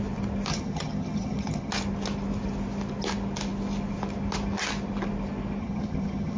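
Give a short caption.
A deck of tarot cards being shuffled by hand, with a few sharp card clicks and snaps at irregular intervals. A steady low hum runs underneath.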